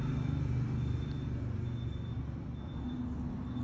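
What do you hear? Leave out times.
Steady low rumble of road traffic.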